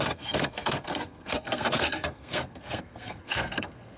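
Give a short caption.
Slate ripper worked under a roof slate and jerked against its hidden nails: a run of sharp, irregular metal-on-slate knocks and scrapes as the slate is worked loose.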